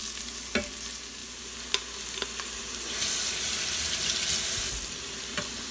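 Onions, curry leaves and ginger-garlic paste sizzling in coconut oil in an Instant Pot's stainless steel inner pot on sauté mode, stirred with a wooden spatula that taps and scrapes the pot now and then. The sizzle swells for a couple of seconds about halfway through.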